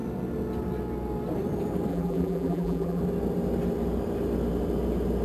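Irisbus Crossway bus engine idling steadily while the bus stands still, a constant low hum whose pitch dips slightly about one and a half seconds in.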